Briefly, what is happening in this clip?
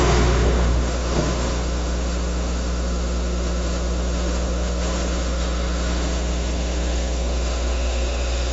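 Steady electrical mains hum with several steady tones, typical of a sound system with no one talking.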